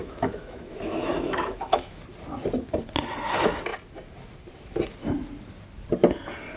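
Pouch fabric being shifted and rubbed across a sewing machine's bed under the presser foot, with a few irregular small clicks and knocks in between; the machine is not stitching.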